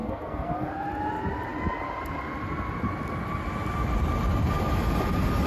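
Fire engine siren winding up from a low to a high pitch over about three seconds, then holding a steady high tone. Under it, the low rumble of the truck grows louder near the end as it draws nearer.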